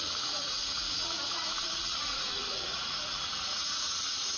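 Dental saliva ejector hissing steadily as it sucks air and saliva from the mouth during a tooth extraction.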